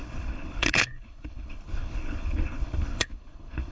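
Mountain bike riding over a dirt singletrack trail: a steady rumble of tyres and bike over the ground, with a loud double knock about a second in and one sharp knock a little after three seconds as the bike clatters over bumps.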